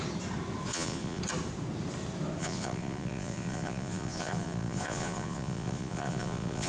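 Light metallic clicks from a screwdriver turning the mounting bolt of a motorcycle regulator-rectifier. Two sharper clicks come about a second in, followed by a string of fainter ticks roughly every half second to a second.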